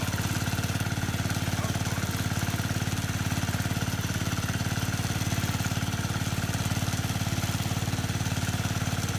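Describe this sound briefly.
A modified Massey Ferguson garden tractor's engine running steadily through its upright exhaust stack as the tractor drives along, an even low pulsing with no change in speed.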